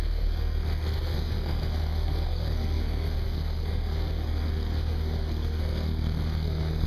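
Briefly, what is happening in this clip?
Single-engine light airplane's piston engine and propeller heard from inside the cockpit, running at low taxi power.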